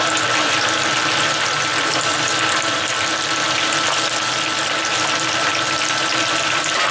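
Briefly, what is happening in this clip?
Vegetable and shrimp kakiage batter deep-frying in a pan of hot oil, with steady, dense sizzling and bubbling.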